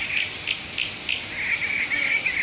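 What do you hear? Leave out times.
Birds chirping in short, scattered bursts and quick tick-like series over a steady, high-pitched insect drone.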